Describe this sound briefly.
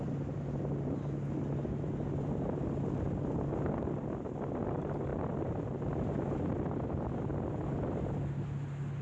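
Cruise boat's engine running with a steady low hum, under wind buffeting the microphone in gusts and water rushing past the hull.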